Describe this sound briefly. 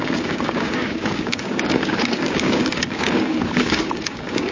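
Mountain bike riding along a dirt singletrack: a steady rush of tyre noise over packed dirt and leaf litter, with a dense run of small clicks and rattles from the bike jolting over bumps.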